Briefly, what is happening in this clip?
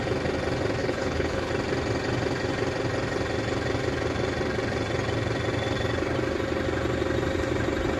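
Forklift engine running steadily.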